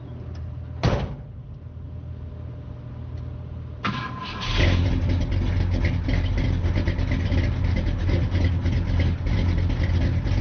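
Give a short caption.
A truck door slams shut.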